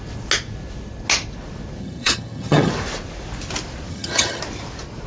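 Three sharp clicks about a second apart, followed by a duller knock and a couple of fainter ticks.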